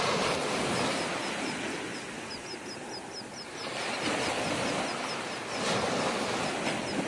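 Small waves washing onto a beach, the wash swelling and ebbing, with faint high chirps in the middle.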